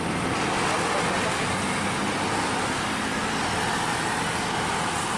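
Steady road traffic noise: motorcycles, cars and a minibus driving past, engines and tyres.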